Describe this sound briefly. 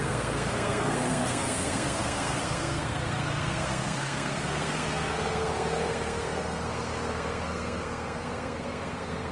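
Tour coach's diesel engine and tyres passing close on the road, loudest early on and fading as it moves away.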